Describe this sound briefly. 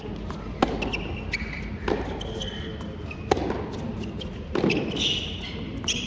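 Tennis rally on a hard court.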